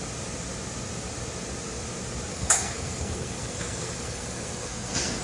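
Steady hum and hiss of the robot cell's surroundings, with one sharp click about two and a half seconds in.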